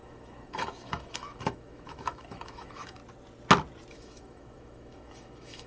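A trading card in a soft plastic sleeve and a rigid plastic top loader being handled: scattered light clicks and taps, with one sharp click a little before three and a half seconds in.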